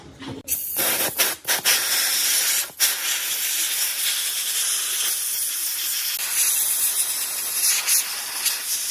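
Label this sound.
spray nozzle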